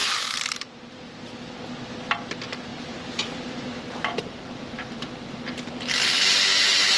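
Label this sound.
power ratchet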